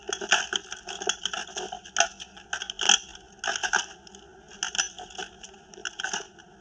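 Guns being dropped one after another: a string of irregular clattering clicks and knocks over about six seconds.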